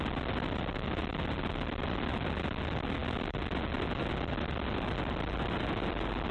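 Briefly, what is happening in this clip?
Go-kart engine running continuously at racing speed, heard from a camera mounted on the kart: a loud, steady engine-and-wind noise with no clear rise and fall.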